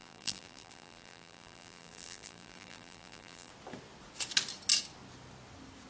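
Hands pinning layers of cotton fabric together with straight pins on a paper-covered table: light handling noise with a couple of short clicks near the start, then a quick cluster of sharp clicks about four to four and a half seconds in.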